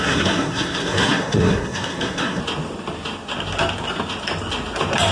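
A quick-disconnect being worked on a Cornelius keg's post: quiet handling with two sharp clicks, one about one and a half seconds in and a louder one near the end, as the fitting comes off the post.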